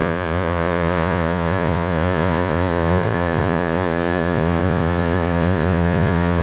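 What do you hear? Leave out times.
Challenger MT955B four-wheel-drive tractor's diesel engine running under load as it pulls a Sunflower disc-chisel-disc through corn stalks, a loud steady drone.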